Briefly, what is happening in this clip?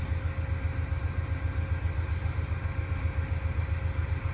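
An engine running steadily: a loud, low throbbing rumble with a fast, even pulse and a faint steady hum above it, with no change in speed.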